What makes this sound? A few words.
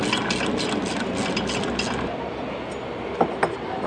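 ratchet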